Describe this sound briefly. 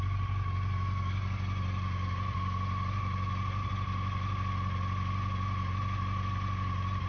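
2014 Yamaha FJR1300's inline-four engine idling steadily just after a cold start, a high-mileage engine running evenly, with a steady high whine over the idle.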